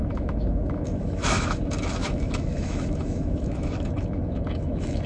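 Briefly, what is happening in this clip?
A person biting and chewing a roast beef sandwich close to the microphone, with the paper wrapper rustling.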